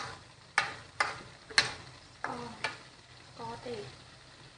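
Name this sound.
wok stirring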